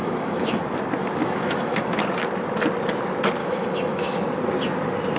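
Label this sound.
switch parts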